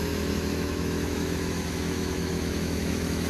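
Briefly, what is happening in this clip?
An engine running steadily at a constant speed, an even drone with no breaks and no change in level.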